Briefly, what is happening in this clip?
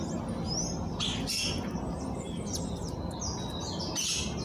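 Birds calling.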